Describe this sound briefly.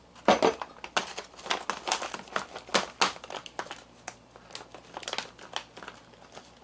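Foil food pouch crinkling sharply and irregularly as it is handled.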